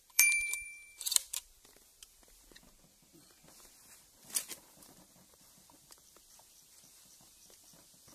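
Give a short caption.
Shotgun and shells being handled close to the microphone while being loaded and readied.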